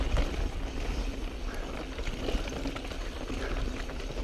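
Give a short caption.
Mountain bike, a 2016 Specialized Stumpjumper S-Works 27.5, rolling fast down loose rocky singletrack: tyres crunching over loose rock and the bike clattering and rattling steadily, with wind rumbling on the action camera's microphone.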